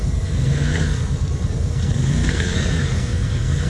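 Off-road vehicle engines: a steady low rumble of a quad's engine running at low revs. Engine pitch rises and falls twice, about a second in and again near the middle.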